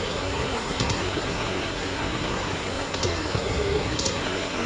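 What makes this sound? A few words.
clicks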